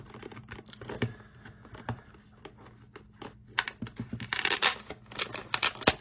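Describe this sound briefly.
Hands working open a trading-card box and its foil-wrapped pack: scattered small scratches and clicks of card stock and wrapper.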